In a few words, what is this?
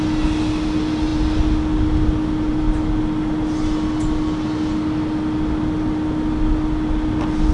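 machine hum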